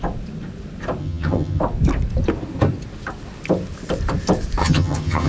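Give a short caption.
Short clicks and knocks of gear being handled in an aluminum jon boat, with wind rumbling on the microphone.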